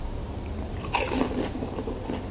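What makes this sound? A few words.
eating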